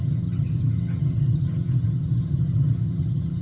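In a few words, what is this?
hum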